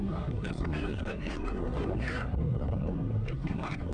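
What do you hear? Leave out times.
Heavy wind buffeting on a helmet-mounted microphone at riding speed, very loud and steady. Underneath is a Yamaha WR450F's single-cylinder four-stroke engine.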